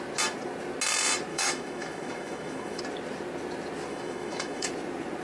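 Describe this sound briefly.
M&M's candies tapped and slid into a line on a glass tabletop: a few light clicks.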